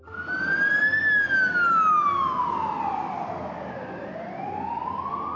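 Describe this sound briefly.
Fire truck siren.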